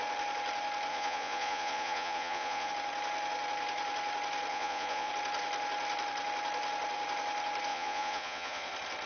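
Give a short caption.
Toyota 9090 electric sewing machine running and stitching through heavy fabric, with a steady motor tone over the stitching.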